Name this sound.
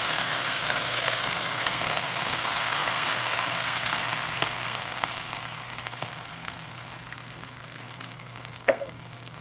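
sizzling pot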